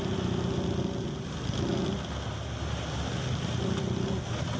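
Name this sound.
truck engine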